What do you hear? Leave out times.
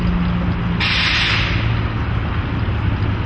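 Electric locomotives standing energised in a depot: a steady hum of on-board equipment.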